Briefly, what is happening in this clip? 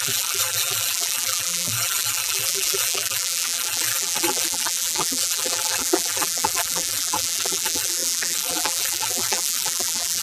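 Onion-tomato masala sizzling in a nonstick kadai as a wooden spatula stirs the freshly added ground spices through it, with frequent short scraping knocks.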